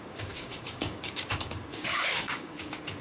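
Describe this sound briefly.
Mason's trowel working wet sand-cement mortar into a round plastic mould: rapid light taps and pats as the mix is pressed down and smoothed, with a handful of louder, short scrapes of the trowel.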